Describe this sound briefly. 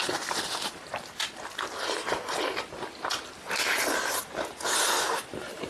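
A person eating by hand: chewing and biting through fried chicken, rice and a lettuce leaf, with many short wet clicks and a few longer crunchy bursts.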